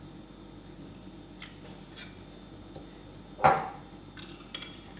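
A metal spoon knocks once against a glass bowl of date molasses a little past halfway, followed by a few light clicks as it stirs; otherwise only faint ticks over quiet room sound.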